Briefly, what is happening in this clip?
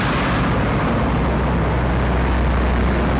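Heavy goods vehicles, articulated lorries, driving round a roundabout: diesel engines running with tyre noise.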